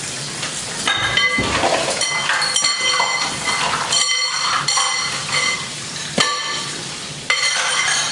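Metal kitchen utensils and dishes being handled on a counter: a string of sharp clinks, some ringing briefly, over rustling and scraping, with the sharpest clink about six seconds in.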